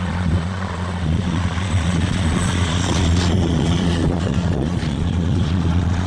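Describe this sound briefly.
1992 Mazda MX-5 Miata's 1.6-litre DOHC four-cylinder engine idling steadily, a low even hum under a noisy rustle.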